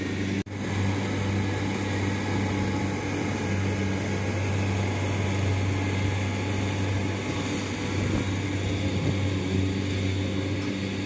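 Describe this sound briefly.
Rice combine harvester running steadily under load: a constant diesel engine hum with the rushing whir of its cutting and threshing gear.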